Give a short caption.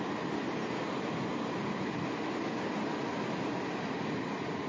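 Tokyo Metro 10000 series electric train running, heard from inside the car.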